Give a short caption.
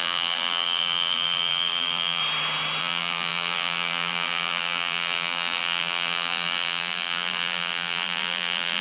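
Gazelle helicopter's Turbomeca Astazou turboshaft starting up.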